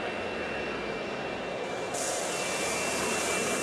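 Hand-held smoke bomb firework hissing as it burns, then about two seconds in jumping suddenly to a much louder rushing hiss as it starts venting thick white smoke far faster than it is meant to.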